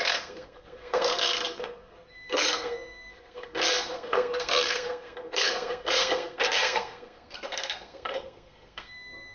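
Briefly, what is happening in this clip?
Hand socket ratchet clicking in repeated short strokes as bolts are turned on the engine's pulley and dynamo mounting, in runs with short pauses.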